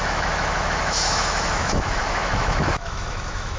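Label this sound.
vehicle engine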